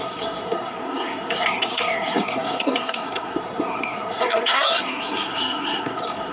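Sulphur-crested cockatoo making short calls, with one louder call about four and a half seconds in. Small birds chirp faintly in the background.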